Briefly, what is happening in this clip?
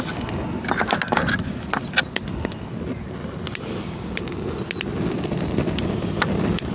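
Wood fire crackling in a brick rocket stove: irregular sharp pops and snaps over a low rushing sound.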